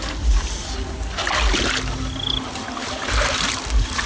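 Legs wading through a shallow stream, the water splashing and sloshing. The loudest splash comes about one and a half seconds in, and a smaller one follows a little after three seconds.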